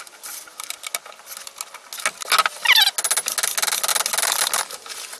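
Metal clicking and clattering as a cast iron cylinder casting is seated in the jaws of a lathe chuck and the jaws are adjusted. The clatter is densest in the second half, with a short falling squeak about two and a half seconds in.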